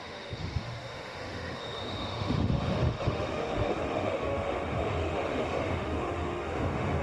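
Glasgow Subway Stadler train, unit 317, accelerating away from the platform. Its electric traction motors give a whine that climbs in pitch over rail and wheel rumble. The rumble grows louder as the cars pass, then falls away sharply near the end.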